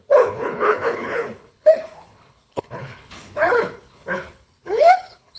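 Young Doberman dogs barking in short bursts, mixed with high yelps and whines that rise and fall in pitch.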